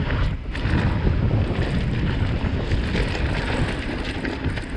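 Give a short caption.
Steady wind buffeting the microphone of a camera riding on a moving mountain bike, with tyres running over a dirt trail and small clicks and rattles throughout.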